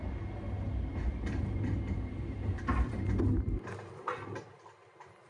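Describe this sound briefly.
Sapporo streetcar A1100 'Sirius' low-floor tram running, heard from inside the car: a steady low rumble of the running gear with scattered clicks from the wheels on the rails.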